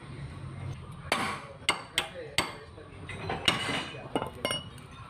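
Metal tools working on a car's underside: about seven sharp metallic knocks and clinks at irregular intervals, each with a short ring, as a socket wrench is worked on the steering and suspension joints.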